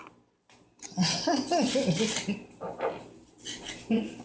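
Indistinct talking in the background with light clinking, after a brief drop to silence near the start.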